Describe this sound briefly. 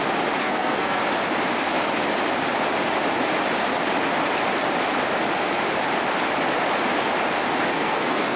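Flowing river water rushing steadily, an even rush that does not change.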